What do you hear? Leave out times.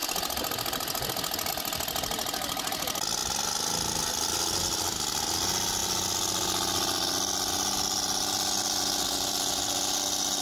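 Saito FG-90R3 three-cylinder four-stroke gasoline radial engine running on its first run-up, swinging a propeller. The engine note shifts up and down a few times as the throttle is worked.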